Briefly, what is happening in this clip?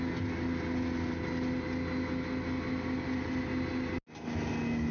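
Steiner 430 tractor engine running steadily at working speed, driving a Ventrac flail mower that is cutting through brush, with a steady high whine over the engine.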